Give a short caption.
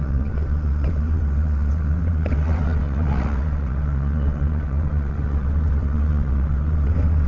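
Steady low rumble of engine and tyre road noise heard from inside a moving car's cabin.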